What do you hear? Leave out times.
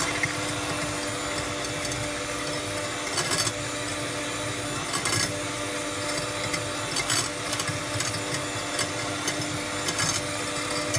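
Electric hand mixer running steadily, its beaters whipping eggs to a froth in a plastic bowl.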